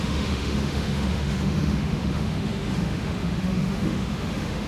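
Steady low rumble of traffic, even throughout with no distinct knocks or events.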